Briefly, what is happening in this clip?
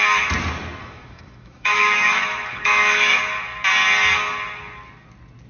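Fire alarm horns sounding the temporal-three evacuation pattern: three short blasts, a pause.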